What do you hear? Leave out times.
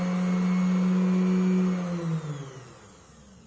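A 500-watt universal motor from a sewing machine, with a pulley on its shaft, running at very high speed with a steady whine.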